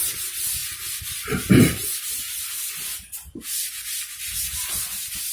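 Blackboard duster wiping chalk off a blackboard: a faint scratchy hiss in quick repeated strokes, pausing briefly about three seconds in. A single short thump about a second in is the loudest sound.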